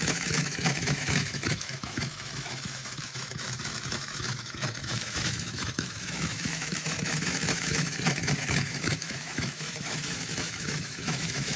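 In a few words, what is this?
crackling noise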